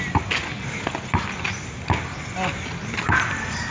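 Basketball dribbled on a hard-packed dirt court: a handful of sharp thuds, most about a second apart, the loudest two near the middle and toward the end.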